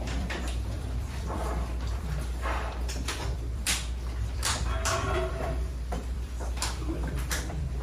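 Room tone in a quiet room: a steady low hum with scattered small clicks and knocks, and faint murmuring voices.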